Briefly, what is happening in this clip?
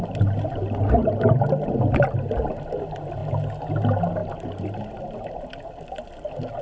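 Muffled underwater rushing and bubbling of water around a GoPro in its waterproof housing as a snorkeler swims.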